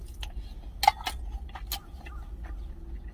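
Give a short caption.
A man chewing and eating lunch from a stainless steel container with a spoon, with a few sharp clicks.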